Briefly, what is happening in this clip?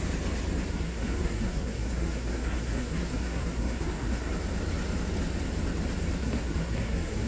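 Freight train in motion: a steady, unbroken rumble of wheels on the rails.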